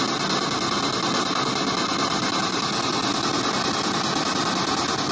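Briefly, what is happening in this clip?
Spirit box, a pocket radio sweeping rapidly through stations, played loud through a portable Bluetooth speaker: steady hiss of radio static with a fast, choppy flutter.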